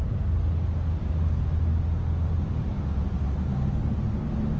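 A motor vehicle's engine running close by with a steady low hum, over general street traffic noise.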